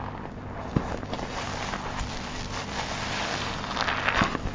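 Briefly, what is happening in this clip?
Soapy, foam-filled sponge being squeezed.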